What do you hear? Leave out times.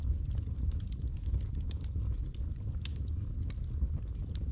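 Logs burning in a fireplace: a steady low rumble of flames with scattered, irregular sharp crackles and pops of burning wood.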